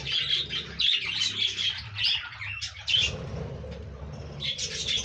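A colony of budgerigars chirping and chattering in many quick, high calls, dying down for about a second past the middle before picking up again.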